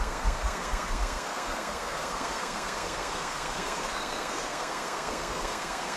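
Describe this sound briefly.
River water flowing steadily, a constant rushing hiss.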